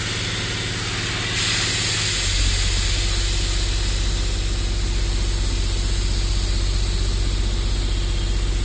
cologne, south, friedenspark, anti sprayer aktion - cologne, sued, friedenspark, anti sprayer aktion
wasserdruckanlage und generatorgeräusche bei der entfernung von graffitis an der burgmauer
soundmap: cologne/nrw
project: social ambiences/ listen to the people - in & outdoor nearfield recordings